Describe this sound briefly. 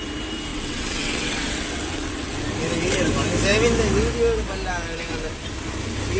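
Mahindra Bolero pickup driving, heard from inside the cab: a steady low drone of engine and road noise.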